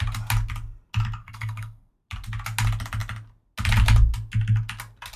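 Fast typing on a computer keyboard in several short bursts of rapid keystrokes, with brief pauses between them.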